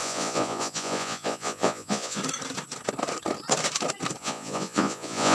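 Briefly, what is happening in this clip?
Empty plastic bottles crackling and clattering as they are handled and stuffed into a woven plastic sack.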